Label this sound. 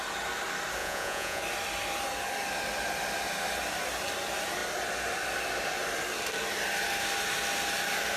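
hair dryer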